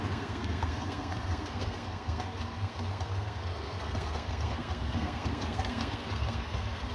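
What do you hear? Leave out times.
Bachmann OO gauge model of a GWR Hall class steam locomotive and its coaches running on layout track. A steady low hum with the rattle of wheels on the rails runs throughout.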